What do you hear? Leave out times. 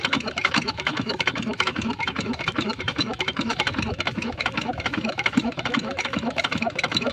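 Small engine driving a water pump, running steadily with a fast, even clatter.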